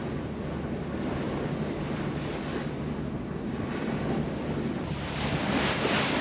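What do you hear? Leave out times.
Motor boat under way: rushing bow wake and spray along the hull, with wind buffeting the microphone and a steady low engine hum underneath.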